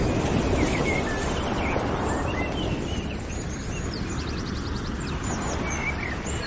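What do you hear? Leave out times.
Background nature ambience.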